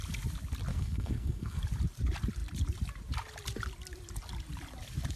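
Sloshing and splashing in shallow muddy water as people wade and grope by hand through a flooded rice field, over an irregular low rumble.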